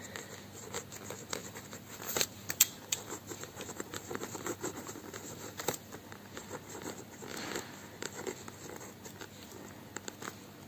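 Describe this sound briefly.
Pen writing in cursive on a lined notebook page.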